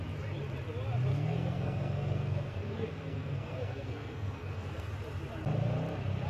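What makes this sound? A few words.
vehicle engine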